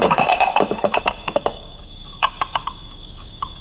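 Porcelain gaiwan lid clinking against the rim of its teacup: a quick run of small clinks for about the first second and a half, then a few single taps spaced apart.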